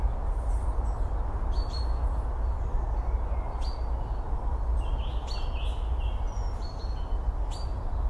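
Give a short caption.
Outdoor meadow ambience: wild birds give scattered short chirps and calls throughout, over a steady low rumble and hiss.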